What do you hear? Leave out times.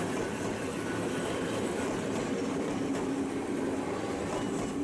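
Ohmi Railway 800-series two-car electric train (set 808F) approaching and passing close by.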